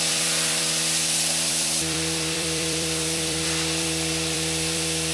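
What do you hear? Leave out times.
Water jetting from a washdown hose and splashing over the concrete floor of a milking parlour, over a steady motor hum.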